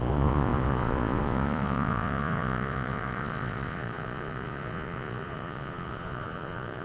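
A vehicle passing by, swelling about half a second in and slowly fading over the next few seconds, over a steady high-pitched chirring of insects.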